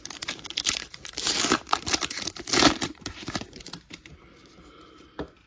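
A Topps Chrome card pack's wrapper being torn open and crinkled, a dense crackling with many sharp rips for about four seconds. It then drops to quieter handling with one click near the end.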